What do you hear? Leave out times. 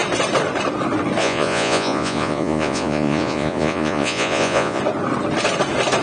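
Forging press running as red-hot blanks are fed into its water-cooled die.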